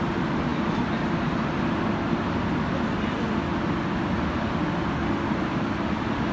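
Steady machinery noise from a running EPDM insulation pipe extrusion and vulcanization line: a constant drone with a steady hum beneath it.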